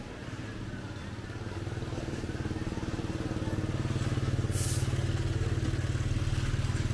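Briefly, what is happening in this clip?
A motor vehicle's engine running close by in a narrow street.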